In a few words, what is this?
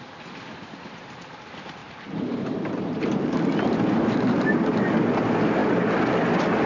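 tram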